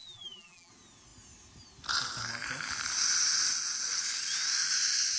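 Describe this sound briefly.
High-speed air-turbine dental handpiece running with a high whine and hiss while cutting a front tooth for a composite filling.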